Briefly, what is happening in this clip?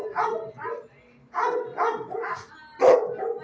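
Shelter dogs barking over and over, loud.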